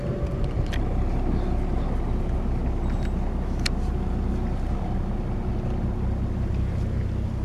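Steady low drone of a small motorboat's engine running, with a few sharp clicks, the sharpest just before the end.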